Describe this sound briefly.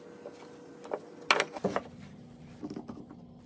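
Workbench handling sounds: scattered taps and clicks of wood and metal tools.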